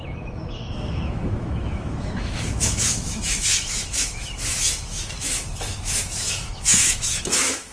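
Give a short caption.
Low wind rumble on the microphone.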